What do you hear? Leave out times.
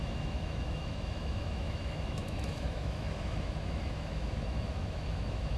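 Hot air gun blowing steadily, a constant rushing hiss with a faint high whine, shrinking heat-shrink tubing over a drone's receiver antenna wire.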